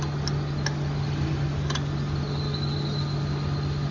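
Steady low mechanical hum with a few brief light clicks.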